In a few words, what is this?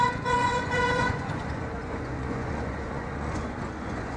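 vehicle horn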